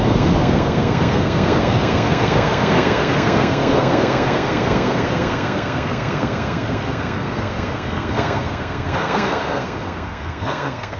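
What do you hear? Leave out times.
Honda CBR600F3 inline-four sport bike riding at speed: a loud, steady rush of wind over the microphone with the engine running underneath.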